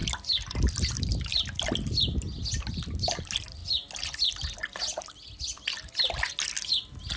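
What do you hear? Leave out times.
Running water trickling and bubbling, with many small irregular splashes.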